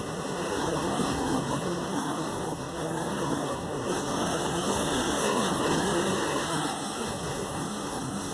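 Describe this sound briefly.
Ocean surf breaking and washing up a sandy beach: a continuous rush of water that swells and eases as each wave comes in and draws back.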